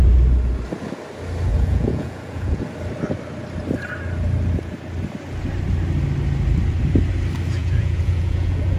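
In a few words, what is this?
car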